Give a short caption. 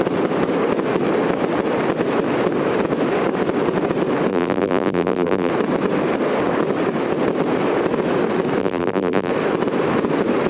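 Professional fireworks display: aerial shells and effects going off in a loud, dense, unbroken barrage of bangs and crackles with no pauses.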